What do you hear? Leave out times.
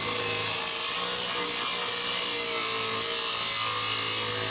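Large AEG 18V brushless cordless angle grinder running under load, its abrasive cut-off disc grinding steadily through steel angle with a loud, continuous hiss.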